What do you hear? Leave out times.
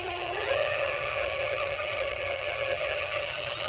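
Electric motor and gear drivetrain of a 1/6-scale RC crawler whining steadily as it drives.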